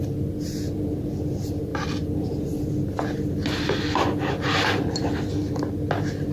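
Light handling of a wristwatch on a leather strap and its cardboard presentation box: scattered small clicks and a short rustle, the sharpest click a little after three and a half seconds in, over a faint steady hum.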